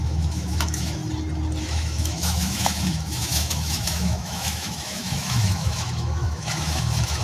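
A steady low mechanical hum runs throughout, with soft crinkling of plastic grocery-bag strips as they are tied around a young tree's stem.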